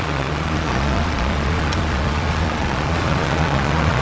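Steady city street noise: a continuous low traffic rumble under an even hiss, with no single event standing out.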